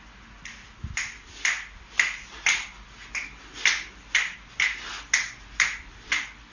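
Finger snapping in a steady rhythm of about two snaps a second, starting about half a second in.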